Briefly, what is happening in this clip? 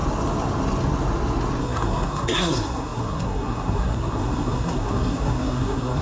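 A car driving, heard from inside the cabin: steady engine and tyre rumble.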